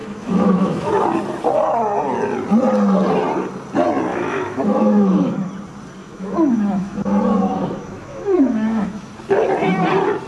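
Deep, rough calls from a large wild animal, repeated about once a second with short gaps. Each call slides down in pitch.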